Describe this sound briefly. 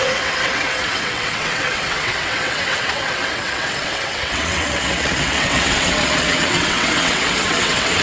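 A 1948-49 Great Western O scale model of a 4-4-0 American-type steam locomotive running steadily on the layout track: a continuous whir of its electric motor and gearing, with the wheels rolling on the rails.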